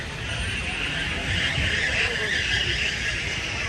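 Vintage-style open-wheel roadster's engine running at low revs as the car pulls slowly away, a low rumble under a hiss that swells and fades in the middle.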